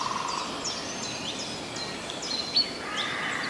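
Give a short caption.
Several small birds chirping, with quick sweeping calls and fast trills overlapping one another, and a few sharp clicks.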